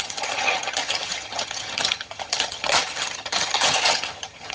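Plastic packaging crinkling and rustling as hands work a model horse out of its plastic bag, with one sharp click about three seconds in.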